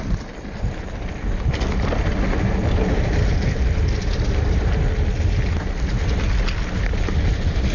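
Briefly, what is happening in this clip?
A Rocky Mountain hardtail mountain bike rolling fast downhill on a dirt trail: the tyres crunch over dirt and leaves and the frame gives off many small rattles, under a low rumble of wind on the microphone.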